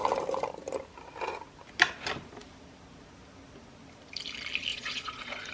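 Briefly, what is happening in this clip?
Kitchen prep sounds: a small knife cutting a banana against a wooden cutting board, and banana pieces and blueberries dropping into a plastic blender jar, heard as a run of sharp clicks and knocks.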